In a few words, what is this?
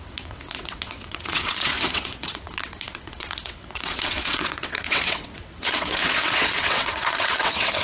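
plastic bag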